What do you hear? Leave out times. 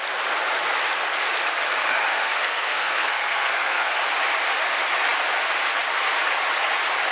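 Shallow mountain stream rushing steadily over stones and around the legs of a wading angler.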